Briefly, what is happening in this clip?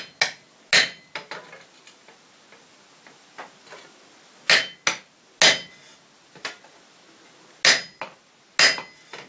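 Blacksmith's hammer striking a handled hot punch on glowing steel over the anvil, punching holes: a few spaced blows.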